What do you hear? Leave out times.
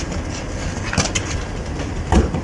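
Rubber football being kicked and dribbled on hard dirt ground, with scuffing feet: a handful of sharp knocks spread through.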